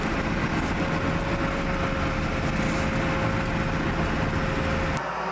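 Snowcat diesel engine running steadily under way, heard from inside the cab, with a steady whine over a low hum. About five seconds in it cuts suddenly to a quieter steady engine sound.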